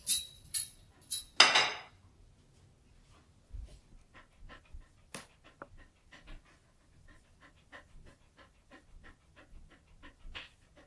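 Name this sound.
dog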